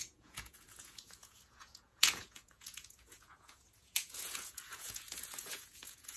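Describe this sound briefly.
Clear plastic wrap being torn and peeled off a cardboard LP-style sleeve, crinkling.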